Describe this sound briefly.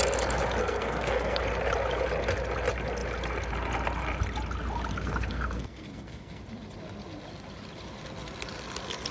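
O gauge model train running on garden track, a continuous rushing, rolling noise. It grows louder as the wagons pass close by.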